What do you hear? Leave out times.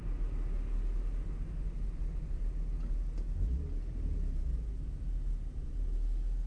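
Mk4 Toyota Supra's 3.0-litre straight-six heard from inside the cabin, pulling up through the gears.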